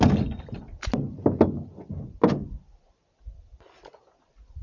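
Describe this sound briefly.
Hollow thunks and knocks of gear and packs against a canoe hull as it is loaded at the water's edge, with rustling and scuffing between them. The knocks come in an irregular string.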